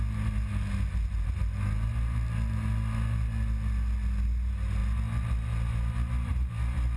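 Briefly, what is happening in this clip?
Kawasaki Teryx side-by-side's V-twin engine, heard from on board while driving over sand dunes, its note rising and falling several times as the throttle is worked over the crests, with a steady rush of wind and drivetrain noise.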